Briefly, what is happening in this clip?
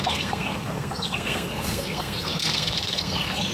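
Songbirds chirping and trilling, many overlapping calls with quick falling whistles, over a faint steady background hiss.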